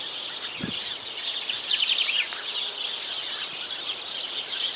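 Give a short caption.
Outdoor wildlife ambience.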